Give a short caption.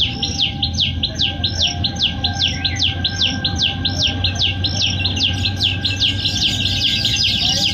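Birds calling.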